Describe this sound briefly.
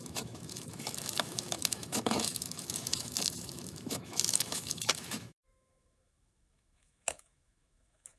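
Green floam slime, packed with foam beads, crackling and popping as fingers press and knead it.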